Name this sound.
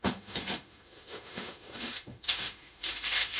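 dice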